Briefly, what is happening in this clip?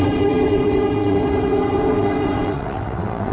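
Narrow-gauge train rolling along on its rails behind a small diesel locomotive, a steady rumble and rattle of wheels and engine.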